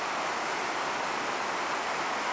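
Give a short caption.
Shell Falls, a large mountain waterfall running high with spring snowmelt, rushing steadily down a rock gorge as an even roar of falling water.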